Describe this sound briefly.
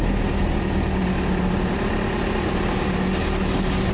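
Cummins 4BT four-cylinder turbo diesel in a Ford F-150 running steadily while the truck rolls slowly along a dirt road, heard from inside the cab.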